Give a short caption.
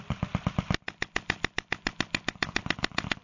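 Vickers .303 water-cooled machine guns firing together in sustained automatic fire, a rapid even stream of shots. The stream breaks off in short gaps a few times.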